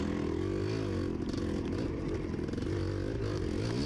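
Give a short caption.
Dirt bike engine under way, its revs rising and falling continuously as the throttle is worked.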